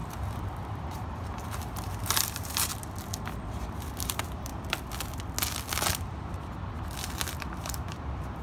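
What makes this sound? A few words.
plastic sheet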